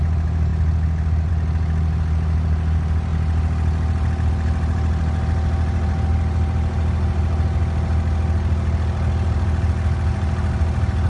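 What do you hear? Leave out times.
Diesel engine of a wooden abra water taxi running steadily underway, heard on board: a constant low drone with a thin steady whine above it.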